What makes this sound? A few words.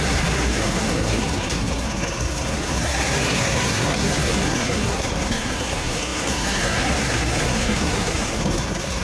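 engine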